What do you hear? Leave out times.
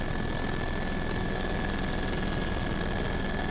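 Helicopter cabin noise in steady flight: engine and rotor running loud and unchanging, with a steady high whine over the rumble.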